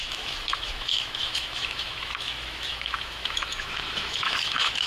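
Dogs crunching and chewing ice cream cones: irregular crisp cracks and crackles of the wafer breaking between their teeth.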